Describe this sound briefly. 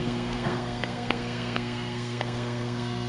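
Steady low electrical hum with several even overtones, with a few faint clicks.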